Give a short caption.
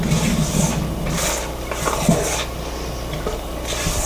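A rubber spatula folding whipped topping into cream cheese filling in a stainless steel mixing bowl: repeated scraping strokes around the bowl.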